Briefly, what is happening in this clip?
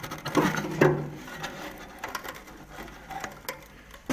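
Rusty steel battery-compartment floor panel of a Leyland Moke being wrenched loose by hand: an irregular string of metallic clicks, scrapes and rattles as the cut panel flexes against a remaining weld.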